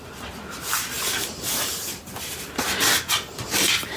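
Hands rubbing and pressing folded cardstock flat to crease the fold, a faint rustling and scraping of paper, with a few short taps near the end.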